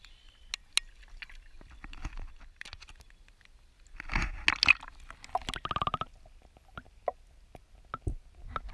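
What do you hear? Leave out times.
Water heard through a camera microphone held under the surface of a pond: a muffled low rumble and gurgling, with scattered clicks and knocks.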